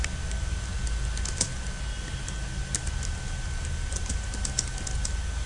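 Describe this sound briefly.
Typing on a computer keyboard: irregular light key clicks as a sentence is typed, over a steady low hum.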